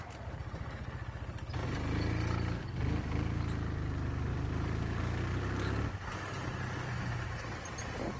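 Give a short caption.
ATV (four-wheeler) engine running at speed, its pitch rising and falling with the throttle as it is ridden over rough ground.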